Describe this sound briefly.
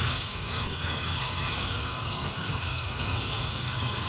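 SawStop table saw running and ripping a board along the grain, the wood pushed slowly through the blade with a push stick; a steady, high-pitched whine of the spinning blade cutting.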